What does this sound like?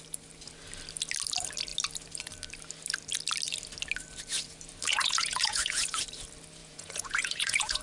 Sound effects > Human sounds and actions
Hands through water in ceramic bowl.
Moving my hands through water in a ceramic wash basin, no running water. Hands rub together, flicking fingers at the end of the clip. You can hear the ringing of fingernails against the ceramic bowl. Recorded in studio.
basin, bowl, bucket, ceramic, clean, dip, drip, fashioned, fingers, flick, fluid, hand, hands, manipulate, old, rub, slosh, wash, water